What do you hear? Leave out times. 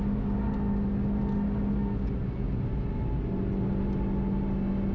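Volkswagen Golf 7.5 GTI TCR's turbocharged 2.0-litre four-cylinder engine running hard and steady at high revs at about 200 km/h, heard from inside the cabin over a haze of wind and tyre noise.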